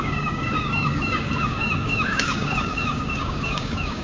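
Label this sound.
gull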